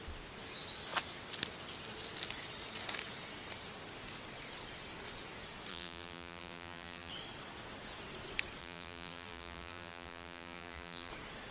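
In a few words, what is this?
food handling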